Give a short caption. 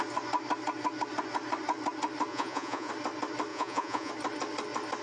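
Milling machine running and cutting metal with an improvised cutter.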